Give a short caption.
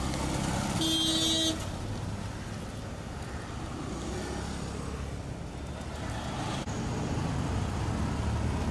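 Road traffic going past.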